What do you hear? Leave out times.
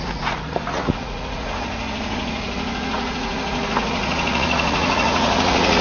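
2009 Nissan Cube's engine just started and idling steadily.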